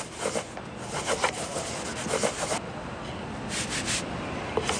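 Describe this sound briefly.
A baren rubbed briskly over the back of a sheet of paper laid on an inked woodblock, pressing the colour from the carved block into the print.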